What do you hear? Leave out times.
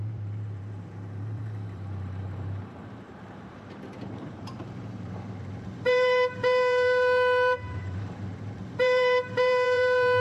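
Minivan idling with a low engine hum.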